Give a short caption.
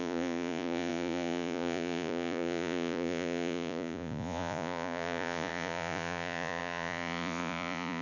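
Mud trucks on big tractor tires running hard through deep mud and water, engines revving loudly.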